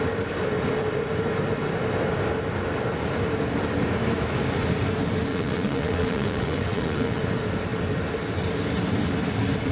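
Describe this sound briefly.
Electric locomotive horn sounding four short blasts in two pairs.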